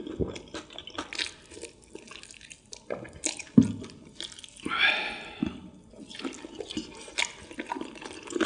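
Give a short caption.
Close-miked eating sounds from several people: wet chewing and lip smacks on fried chicken and battered fried squid, many short clicks in quick irregular succession, with a few louder, breathy sounds.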